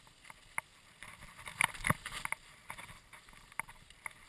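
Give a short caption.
Mountain bike rattling over a rough dirt trail on a downhill run: a continuous run of sharp knocks and clicks from the frame, chain and suspension.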